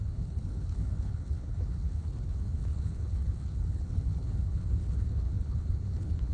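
Gas blow torch flame burning steadily: a loud, low rush with hiss above it and a faint high whistle. It starts to die away near the end.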